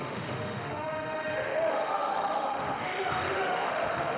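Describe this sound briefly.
Basketball game play on an indoor hardwood court: the ball bouncing and players' voices calling out, echoing through a large gym hall.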